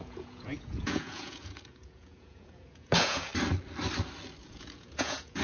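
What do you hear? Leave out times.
A plastic scoop digging into a bin of dry fish-food pellets.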